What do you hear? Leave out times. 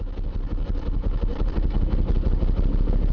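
Aprilia Caponord 1000 ETV motorcycle's V-twin engine running steadily, heard from on board as the bike rides along.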